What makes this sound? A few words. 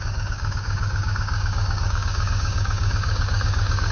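motorcycle engine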